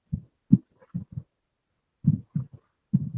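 Soft low thumps, about a dozen, short and irregular, falling in small clusters with silence between.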